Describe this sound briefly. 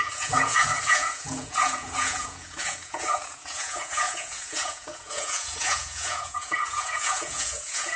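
Wooden spatula scraping and stirring minced chicken breast in a nonstick frying pan, over a steady sizzle of the meat frying in a little oil as it cooks down dry.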